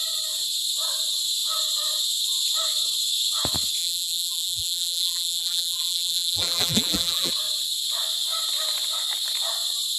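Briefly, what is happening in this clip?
Steady high-pitched chorus of tropical forest insects.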